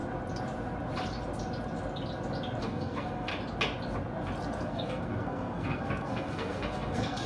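Hot cooking oil with whole spices sizzling in a steel pot, with scattered small crackles and pops, one louder pop about three and a half seconds in.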